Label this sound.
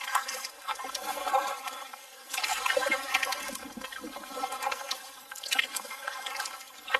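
kayak paddle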